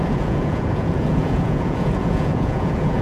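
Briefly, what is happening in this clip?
Steady road and tyre noise of a car cruising at motorway speed, heard from inside the cabin.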